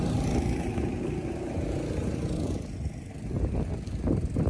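Go-kart's small engine running as the kart drives past close by: a steady drone that fades away about three seconds in.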